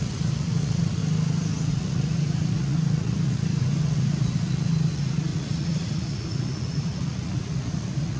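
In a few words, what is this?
background noise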